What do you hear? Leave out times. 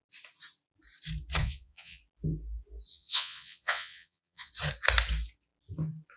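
Scissors cutting through thin green patterned paper.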